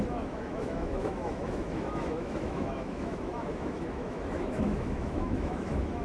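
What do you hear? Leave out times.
Running noise heard inside an R68A subway car moving through the tunnel.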